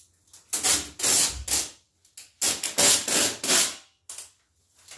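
Adhesive tape being pulled off the roll in several rasping pulls, each lasting up to about a second, with short pauses between.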